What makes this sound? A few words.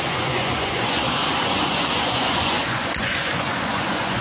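knife cutting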